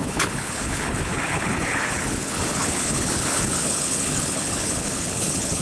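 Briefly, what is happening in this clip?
Ride noise aboard a PCC streetcar running on street track.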